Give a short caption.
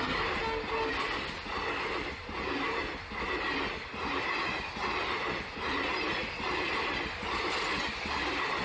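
Nepal Railway diesel multiple-unit train.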